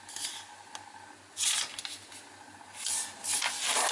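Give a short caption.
A sheet of origami paper being folded and its crease pressed flat with the fingers: a few short rustles.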